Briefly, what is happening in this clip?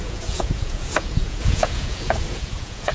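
Knife chopping on a cutting board.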